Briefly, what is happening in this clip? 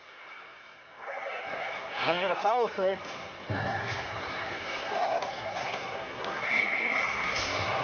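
Spectators talking and calling out in an echoing ice arena during a youth hockey game, with scattered sharp knocks of sticks, puck and boards.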